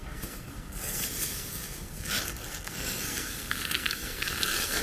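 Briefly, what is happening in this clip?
Rustling and crinkling handling noise.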